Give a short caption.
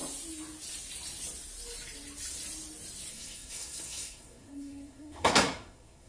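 Dishes being washed under a running kitchen tap: plates clatter against each other and the sink several times over the hiss of the water.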